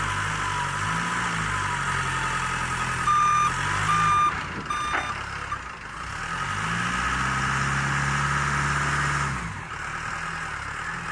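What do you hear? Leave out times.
TL1500 telescopic wheel loader's engine revving up and down as it works the bucket and drives.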